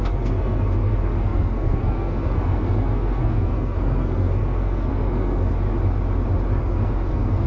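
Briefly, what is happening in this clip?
Tractor engine running steadily under load, heard from inside the cab, as it powers a grain cart's unloading auger pouring shelled corn into a semi trailer.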